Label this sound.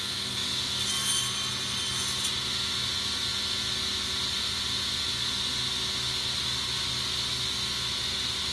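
table saw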